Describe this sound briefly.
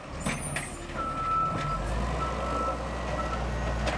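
Automated side-loading garbage trucks at work: diesel engine running under load, the hydraulic lift arm whining as it raises and dumps carts, repeated clanks and bangs of the carts slamming against the hopper, and hisses of air brakes.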